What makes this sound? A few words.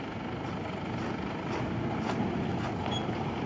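truck engine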